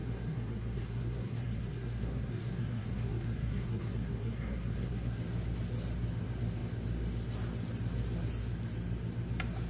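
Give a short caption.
A steady low hum.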